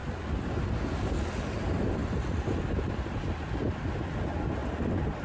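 Wind rushing and buffeting over the microphone of a camera carried on a moving bicycle, a steady low rumbling noise that rises and falls slightly.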